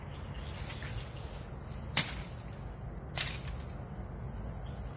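Crickets and other night insects chirring steadily, with two sharp snaps about one and a half and three seconds in, the first the louder.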